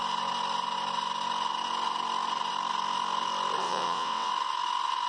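Benchtop milling machine running with a steady high whine as its end mill cuts into a model locomotive's metal frame, the table fed by hand. A lower hum under it drops away about four seconds in.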